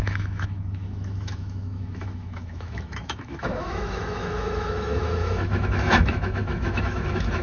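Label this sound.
outboard motor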